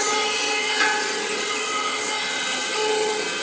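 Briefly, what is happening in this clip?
Router table running with a steady whine as a V-groove bit cuts into wooden drawer slides fed along the fence. The cutting noise swells and eases with each pass.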